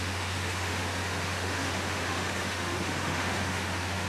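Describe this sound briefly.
A narrowboat's engine running with a steady low hum as the boat passes on the river, under an even hiss of wind and water.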